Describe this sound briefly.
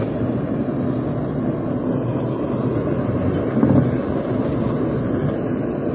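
Handheld kitchen blowtorch burning with a steady hiss.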